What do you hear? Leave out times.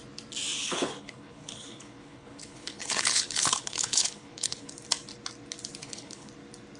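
Foil hockey card pack wrappers crinkling and tearing as packs are ripped open by hand, in several separate bursts.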